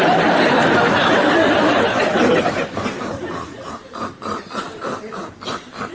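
Studio audience laughing. The laughter is loudest at the start and dies away over about three seconds, leaving scattered chuckles.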